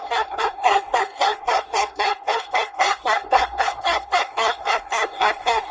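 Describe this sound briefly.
Ayam Ketawa 'laughing rooster' crowing its long staccato crow: a rapid, steady string of short notes that sounds like laughter and runs on without a pause for breath.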